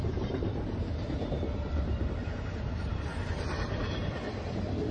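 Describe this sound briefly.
Double-stack container train rolling past: the steady rumble and clatter of freight car wheels on the rails.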